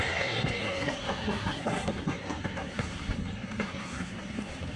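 Riding inside a vehicle: a low steady rumble with many small rattles and clicks, and a thin steady hum during the first second.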